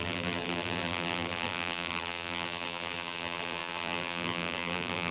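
A multi-storey concrete building collapsing during demolition: a loud, steady noise of falling concrete and debris.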